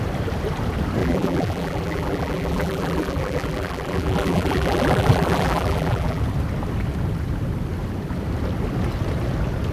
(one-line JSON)
{"title": "Jizazalay, Ponso no Tao - Tidal and wave", "date": "2014-10-29 10:15:00", "description": "sound of the waves, Tidal and wave\nZoom H2n MS +XY", "latitude": "22.08", "longitude": "121.52", "altitude": "9", "timezone": "Asia/Taipei"}